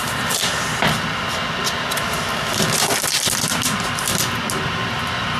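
Handling of cross-stitch pattern charts in clear plastic sleeves: scattered short crinkling crackles, busiest about three seconds in.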